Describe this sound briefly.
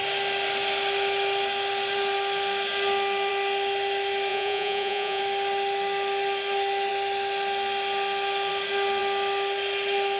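CNC router spindle running with a steady high whine while its bit routes grooves into a wooden board, with a constant hiss of cutting under the tone.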